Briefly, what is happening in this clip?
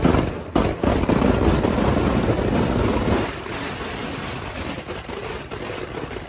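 Firecrackers packed inside a burning Dussehra effigy going off in a dense, rapid crackle of bangs over a continuous roar.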